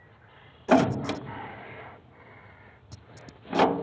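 Two sudden knocks, a sharp loud one about a second in that rings on briefly, and a smaller one near the end.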